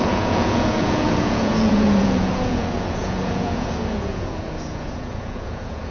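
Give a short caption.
Volvo B9TL bus heard from inside the saloon, its cooling fan giving a strong hoover-like whine over the engine and road noise.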